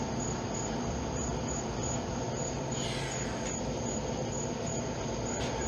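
Steady background chirping of crickets.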